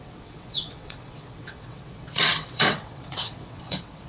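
Acrilex scissors snipping sewing thread at the centre of a ribbon bow: two short, sharp snips close together about two and a half seconds in, then a fainter one and a small tick near the end.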